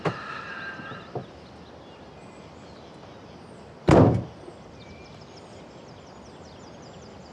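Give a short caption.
A pickup truck drives up and comes to a stop.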